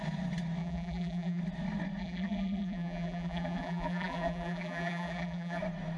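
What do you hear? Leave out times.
LS3 V8 in a third-generation Chevrolet Camaro race car, heard from inside the cabin while racing: the engine's pitch climbs under full throttle and drops back again and again as the driver shifts and lifts for corners.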